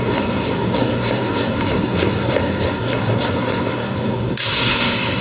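Handling of an inflated bicycle inner tube: faint regular clicks and rubbing, then near the end a sudden sharp hiss that fades, followed by a louder rough rustle.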